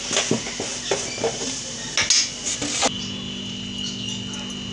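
Stainless steel kitchenware clinking and knocking: a string of sharp metal clinks, the loudest a little over two seconds in. About three seconds in, a faint steady hum sets in.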